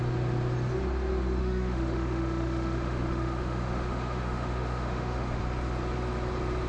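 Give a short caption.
Diesel engine of a boat travel lift running steadily.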